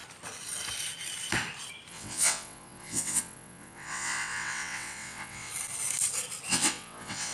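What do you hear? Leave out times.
Paper template being peeled and torn off a clear plastic box lid: crinkling, tearing paper with scattered sharp clicks and taps.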